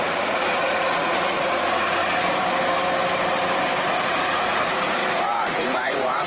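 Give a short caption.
Kubota DC108X rice combine harvester with its Kubota 3800 diesel engine running under load while cutting and threshing ripe rice, a steady, dense mechanical noise with no let-up.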